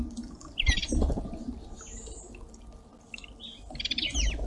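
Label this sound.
birds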